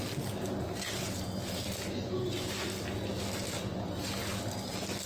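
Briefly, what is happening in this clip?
A hand squishing and kneading thick ground-dal batter with chopped onions in a steel bowl: irregular soft squelches and scrapes.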